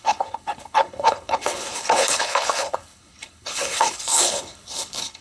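Wooden craft stick scraping and tapping against a plastic cup as thick resin paint is scraped out of it, in a run of light clicks and scrapes.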